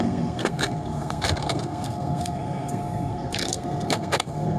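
Small metal lures and treble hooks clicking and rattling against a clear plastic tackle box as one is picked out: a few separate clicks spread over several seconds, over a steady faint hum.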